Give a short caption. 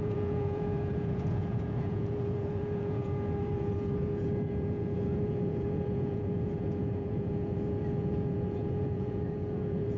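Cabin noise of a British Airways Airbus A320 in flight: a steady roar of engines and airflow, with a strong steady hum-like tone and fainter higher tones above it.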